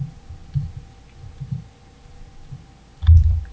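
A few scattered computer mouse clicks with dull low thuds on the desk, the loudest about three seconds in, over a faint steady electrical hum.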